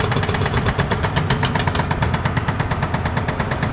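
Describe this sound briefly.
A hydraulic rock breaker on a JCB tracked excavator hammering rapidly and continuously into a rock face, with the excavator's diesel engine running underneath.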